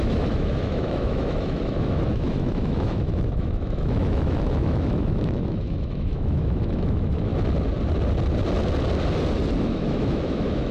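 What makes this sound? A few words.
wind noise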